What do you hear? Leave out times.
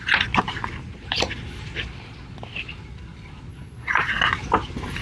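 Pages of a hardcover picture book being handled and turned.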